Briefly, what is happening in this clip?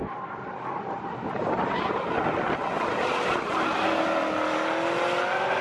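Drift cars' engines revving up and down as they slide through a corner, with tyres squealing and skidding.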